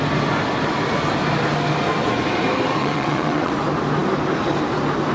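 Rubber-tyred tram guided by a single centre rail, passing slowly at close range: a steady electric hum over the sound of its tyres and the street.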